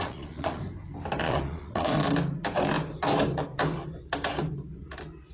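Plastic water-inlet hose coupling being screwed by hand onto a washing machine's threaded plastic inlet: an irregular run of plastic clicks and scraping rasps, thickest in the middle and thinning out near the end.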